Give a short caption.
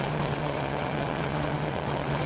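Honda CBF600S inline-four engine running on the move, its note heard through a GoPro's waterproof case under a dense, noisy rush of wind and road noise that the uploader puts down to the case itself.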